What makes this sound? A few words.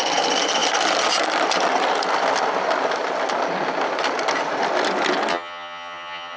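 model steam train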